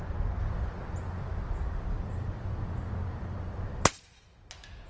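A single shot from a .25 Cricket PCP air rifle: one sharp crack about four seconds in, over a steady low rumble, followed by a couple of faint clicks.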